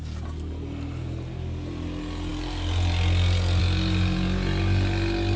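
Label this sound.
engine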